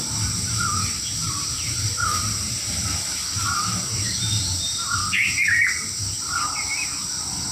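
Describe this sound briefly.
Outdoor ambience: small birds chirping over and over.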